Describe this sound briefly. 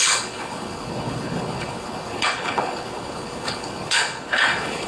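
Small metal hand tools clicking and clinking against the fittings of a generator's alternator end as connections are tightened by hand. The clicks are sharp and irregular.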